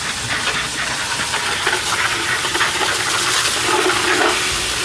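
Garden hose spray nozzle jetting water into a plastic bucket of live blue crabs, a steady hiss and splash that cuts in suddenly, rinsing salt and muck off the crabs.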